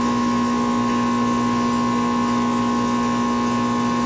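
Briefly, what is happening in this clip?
Steady electric hum of an aquarium pump running.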